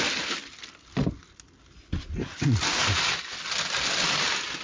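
White tissue paper crinkling as it is handled around a plush toy, with two dull knocks about a second and a half apart as things are set into a cardboard shipping box.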